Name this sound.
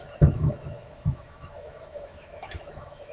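computer mouse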